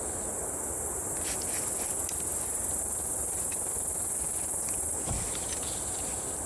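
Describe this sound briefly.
Insects chirring steadily in the summer grass, a continuous high-pitched buzz. A few light clicks and knocks come from a steel pot being set on a portable gas stove.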